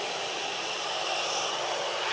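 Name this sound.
vehicle engine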